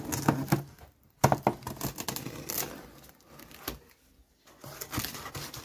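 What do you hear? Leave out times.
Large cardboard box being handled and shifted about: irregular knocks, thuds and scraping of the cardboard.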